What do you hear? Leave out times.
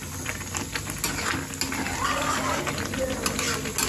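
Thick spinach puree bubbling in an iron kadai while a spatula stirs it, with many scattered sharp pops and clicks over a steady bubbling hiss.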